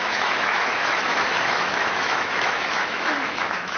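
Theatre audience applauding, dying away near the end.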